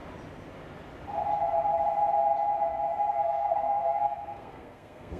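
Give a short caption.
Running noise of an old resistor-controlled Seoul Metro 2000 series train, heard from inside the car.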